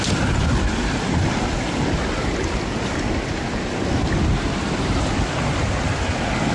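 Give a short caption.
Steady rushing of a rocky mountain river, an even hiss of flowing water.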